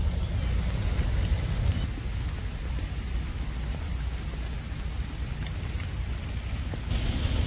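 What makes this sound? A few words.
rain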